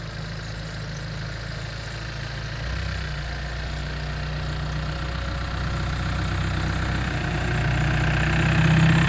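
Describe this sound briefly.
Growler M1161 light military vehicle driving past over grass.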